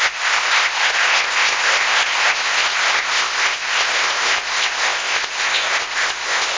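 Church congregation applauding: dense, steady clapping from a large crowd.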